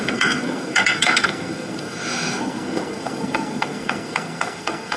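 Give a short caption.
Light metallic clicks and taps of spanner work on an oxygen sensor being tightened into a motorcycle exhaust header.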